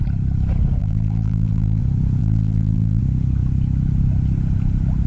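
A steady low engine drone, with a few faint short chirps over it.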